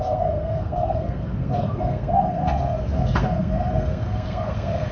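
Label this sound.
dove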